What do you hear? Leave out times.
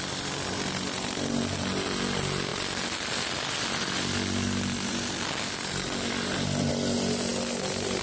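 Tornador Classic air-powered cleaning gun spraying diluted all-purpose cleaner on compressed air at 90 PSI: a loud, continuous high hiss that swells and eases slightly.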